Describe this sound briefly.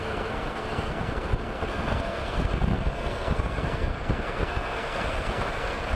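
Motorcycle engine heard through a helmet-mounted mic.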